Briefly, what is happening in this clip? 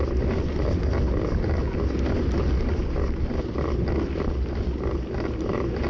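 Wind buffeting the microphone of a camera on a cross-country mountain bike riding a dirt and gravel track, with steady tyre rumble and frequent rattles as the bike goes over bumps.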